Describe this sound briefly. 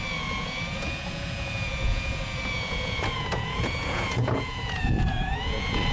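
Electric fishing reel's motor winding in line with a steady whine that wavers in pitch as the load on the line changes.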